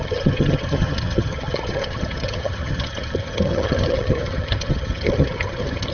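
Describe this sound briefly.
Water sloshing and bubbling around a camera held just under the sea surface while snorkelling, heard muffled through the water, with irregular small splashes and knocks.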